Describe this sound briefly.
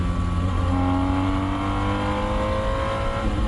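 BMW F800 motorcycle's parallel-twin engine accelerating through the gears under way.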